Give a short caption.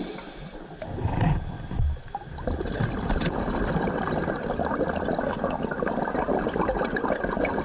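Scuba diver's breathing through a regulator underwater: long rushing, bubbling exhalations broken by four short hissing inhalations.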